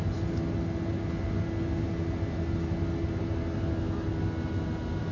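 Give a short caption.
Cabin noise of a Boeing 737-800 climbing after takeoff: its CFM56-7B turbofan engines make a steady low rumble, with several steady hum tones on top.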